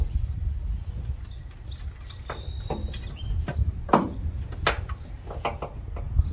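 Scattered metal clicks, clinks and short squeaks from a ratchet, extension and spark-plug socket being worked on the spark plugs of a Ford 289 V8, over a low steady rumble.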